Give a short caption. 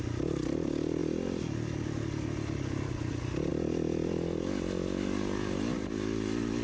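Dirt bike engine revving up and down repeatedly as the rider accelerates and backs off through a tight off-road race course, with clattering and scraping from the bike over rough ground.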